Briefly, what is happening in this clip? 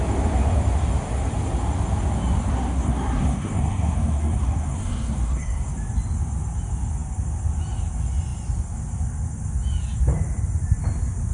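Steady high-pitched insect drone.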